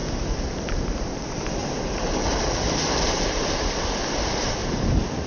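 Rough storm sea: waves breaking and churning on the shore in a steady, loud rush, with wind blowing on the microphone.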